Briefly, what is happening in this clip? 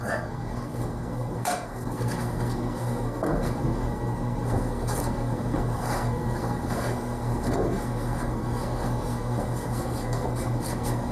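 Manual caulking gun clicking as its trigger is squeezed and the plunger rod ratchets forward to push out caulk.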